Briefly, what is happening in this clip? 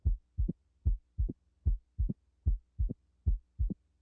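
Heart sounds heard through a stethoscope.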